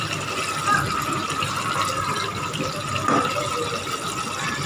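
Stuffed brinjals being turned with a spatula in a nonstick pan of simmering masala gravy, with faint wet bubbling and stirring. A sharp clack of the spatula against the pan comes about three seconds in, and a lighter tap near the end.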